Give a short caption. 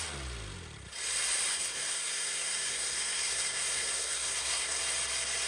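1975 Honda CVCC's four-cylinder engine running with the radiator removed, water pump turning to push hose water through the block.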